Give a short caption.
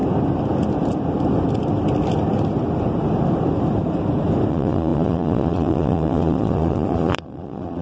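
Steady roar of airliner cabin noise, the engines and the air rushing past the fuselage heard from a passenger seat.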